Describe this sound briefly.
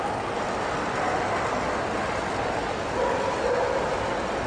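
Steady hubbub of a large indoor show hall.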